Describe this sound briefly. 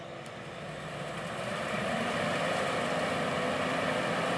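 John Deere S790 combines' diesel engines running steadily.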